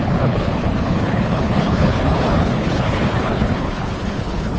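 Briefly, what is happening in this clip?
Ocean surf breaking and washing up the beach in a steady rush, with wind buffeting the microphone and adding a low rumble.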